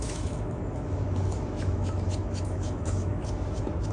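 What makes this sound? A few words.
plastic cup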